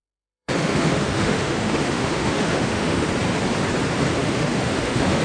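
A loud, even burst of static hiss that switches on abruptly about half a second in and cuts off just as suddenly near the end, with dead silence either side.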